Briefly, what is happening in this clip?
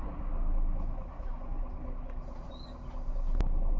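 Inside a moving Irisbus Agora city bus.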